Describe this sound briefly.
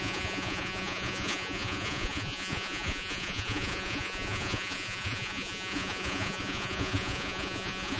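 Shacman H3000 dump truck's diesel engine running steadily while the tipper body is raised.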